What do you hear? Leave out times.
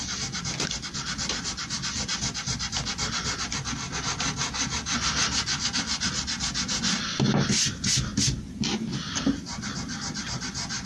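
Coarse eraser rubbed in quick back-and-forth strokes over a beech board, scrubbing off pencil lines.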